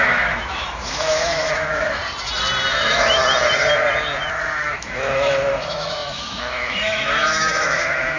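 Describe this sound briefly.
A flock of ewes and lambs bleating continuously, many calls overlapping, some high and some deeper.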